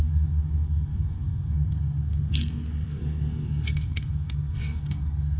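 Low steady rumble, with a few light clicks and taps as a plastic rain gauge tube is tipped upside down, emptied and handled.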